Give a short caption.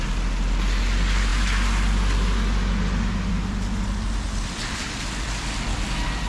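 A car passing on a wet road.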